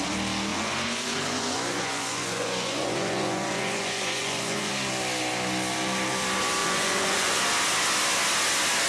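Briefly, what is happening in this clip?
Multi-engine modified pulling tractor at full throttle under the load of the sled.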